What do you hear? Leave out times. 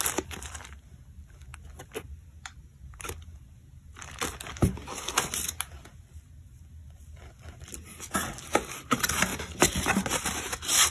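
Hands handling packaging: plastic sleeves, bubble wrap and paper cards crinkle and rustle in irregular bursts with short pauses.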